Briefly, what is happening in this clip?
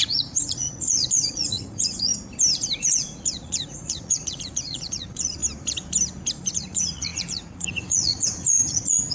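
A white-eye (pleci) giving its harsh, rapid 'ngeriwik' twitter, a dense stream of high, quick down-sweeping notes.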